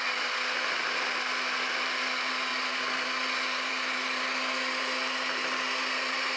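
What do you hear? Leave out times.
Electric hand mixer running at a steady speed, its twin beaters whisking pancake batter in a bowl: a constant motor whir with a steady low hum.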